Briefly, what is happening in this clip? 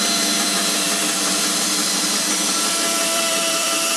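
12-inch band saw (Lumberjack BS305) running and cutting plywood as the board is turned on a circle-cutting jig, a steady motor hum under the sawing.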